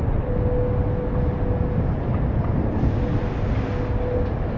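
Steady low rumble of heavy construction equipment running, with a steady mid-pitched tone that comes and goes in spells of a second or so, and a short hiss about three seconds in.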